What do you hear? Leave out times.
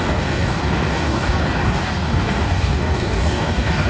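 Freight train of hopper wagons rolling past close by: steady, loud rumble and clatter of steel wheels on the rails.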